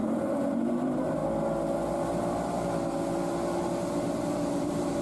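Tow boat's engine pulling a barefoot waterskier up to speed. Its pitch is still rising in the first second or so, then it holds a steady run.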